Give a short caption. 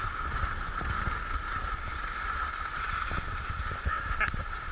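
Steady rushing noise of skiing downhill.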